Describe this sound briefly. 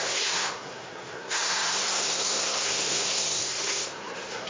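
Compressed air hissing out in three long blasts.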